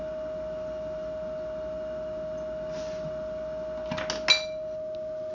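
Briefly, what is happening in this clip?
A steady, pure high tone hums throughout over a faint low hum.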